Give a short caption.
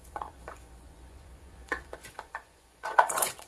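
Cooked chicken breast pieces tipped from a plastic container into a pot of soup broth and pushed out with a spatula: soft plops, squishes and scrapes in several short bursts.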